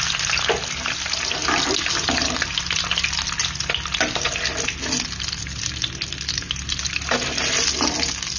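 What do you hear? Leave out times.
Boiled eggs dropped into hot oil in a frying pan, setting off a sudden loud sizzle that carries on.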